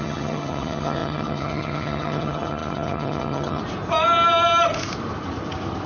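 Station platform noise around a standing JR 185 series electric train. About four seconds in comes a short horn blast of under a second, and near the end a broader, louder rush of noise rises.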